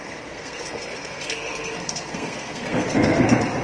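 Steady rain with scattered drip ticks; about three seconds in, a low roll of thunder swells up and becomes the loudest sound.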